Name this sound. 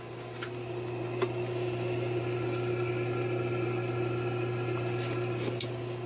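hum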